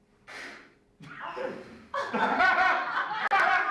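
Laughter: a short breathy burst about half a second in, then laughing voices from about a second in that grow loud and carry through the rest.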